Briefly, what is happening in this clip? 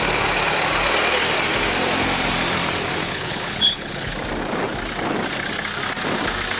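Four-wheel-drive vehicles' engines running close by as the vehicles pass along an off-road track one after another.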